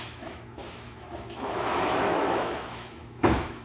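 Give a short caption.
Footsteps on a concrete floor and a towel being handled at a push mower's metal handle: scattered light taps and knocks, a longer rustle late on, and a sharp knock just after it.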